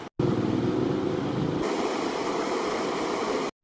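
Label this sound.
stream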